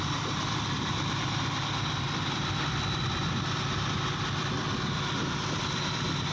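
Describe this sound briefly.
Fishing boat's inboard engine running steadily, a constant low hum with no change in pace.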